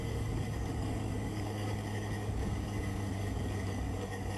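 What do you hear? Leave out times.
Race pickup truck's engine heard on board at racing speed.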